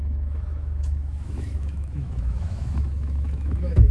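Steady low rumble of a 4WD SUV's engine and drivetrain heard from inside the cabin as it drives along a rough mountain track, with a few faint knocks.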